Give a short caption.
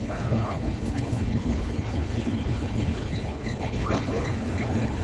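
Passenger train running along the track, heard from inside the coach through an open barred window: a steady rumble of wheels on rails.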